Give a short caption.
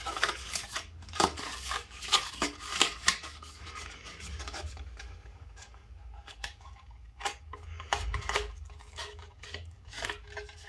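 Hands handling a paper instruction booklet and a cardboard product box: paper rustling and rubbing with many light clicks and taps.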